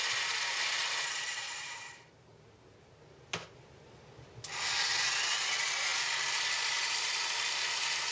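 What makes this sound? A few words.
reciprocating saw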